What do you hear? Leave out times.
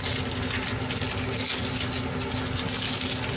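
Thin plastic film crinkling and crackling in irregular bursts as an individually wrapped cheese slice is peeled open, over a steady low hum.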